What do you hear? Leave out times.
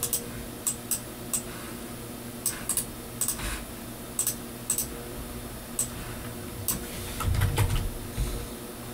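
Typing on a Logitech computer keyboard.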